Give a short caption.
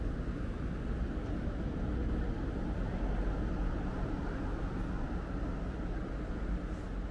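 City street ambience: a steady low rumble of road traffic passing.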